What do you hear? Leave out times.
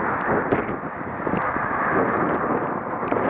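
Steady rush of wind buffeting the microphone of a camera moving along a road.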